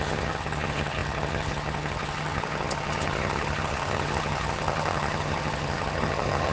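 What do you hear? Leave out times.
Pickup truck engine running slowly and steadily as the truck, loaded with a camper, crawls along a rough dirt track.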